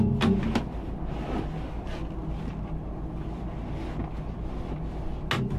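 Handling noise from fitting a fabric cushion cover onto a bench seat: three sharp knocks near the start and two near the end, with faint rustling between.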